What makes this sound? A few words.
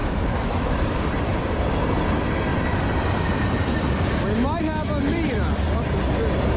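freight train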